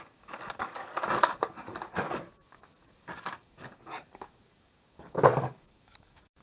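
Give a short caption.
A cardboard box and plastic blister-packed carburettor repair kits being handled.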